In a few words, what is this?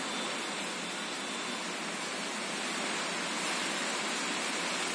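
background noise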